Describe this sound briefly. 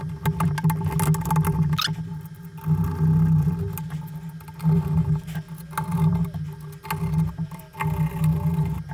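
Clicks and knocks from small parts and screws being handled while a Picatinny rail is fitted to the blaster's plastic shell.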